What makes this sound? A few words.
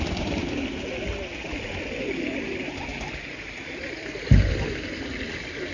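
pigeon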